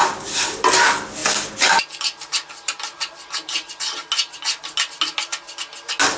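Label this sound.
spatula stirring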